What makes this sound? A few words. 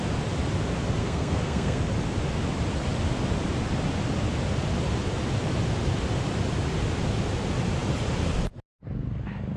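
motorcycle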